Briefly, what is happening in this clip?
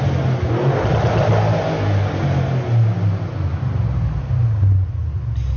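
Audi RS6 C8's twin-turbo 4.0-litre V8 heard at the exhaust tips while standing, revved up and let fall several times.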